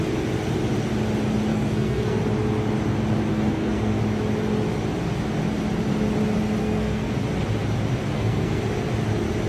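Paint booth ventilation fans running: a steady, loud rush of air with a constant low hum.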